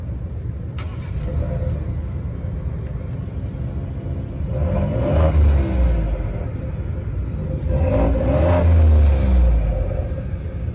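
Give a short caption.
2023 Ford F-150 Tremor's 3.5-litre EcoBoost V6, heard through its dual exhaust.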